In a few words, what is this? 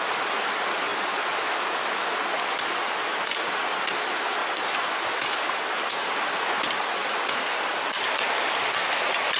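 hoe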